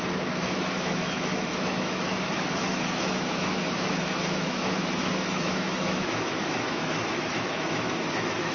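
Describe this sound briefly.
Heidelberg MO-S offset printing press running steadily, its rollers and sheet-handling mechanism making an even, continuous mechanical clatter.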